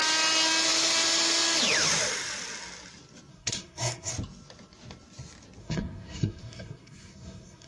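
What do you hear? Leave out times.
Plunge router with a straight bit running at speed in pine.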